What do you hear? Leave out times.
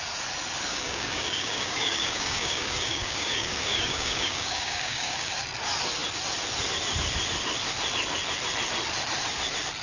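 Angle grinder grinding steel, a steady harsh grinding noise.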